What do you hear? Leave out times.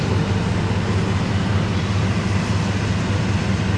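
LORAM rail grinder train passing with its diesel power running in a steady low drone.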